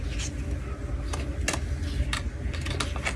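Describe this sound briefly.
Paper message cards being flipped over and laid down on a wooden table.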